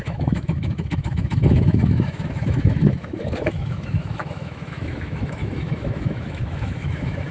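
Vehicle travelling over a rough gravel track, its engine and tyres making a rumble, with wind buffeting the microphone. The rumble swells about two and three seconds in.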